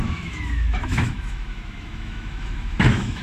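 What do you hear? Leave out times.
Rear bin lift of a Dennis Elite 6 refuse lorry with an Olympus body and Terberg OmniDE lift, emptying wheelie bins: its hydraulics running with a steady hum while the plastic bins bang and knock repeatedly as they are tipped and shaken out.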